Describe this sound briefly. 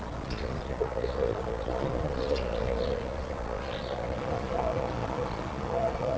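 Birds chirping in short, high calls.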